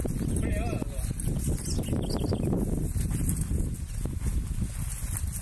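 Hooves of a saddled Quarter Horse mare walking on dry, packed dirt, under a steady low rumble of wind on the microphone, with faint voices in the background.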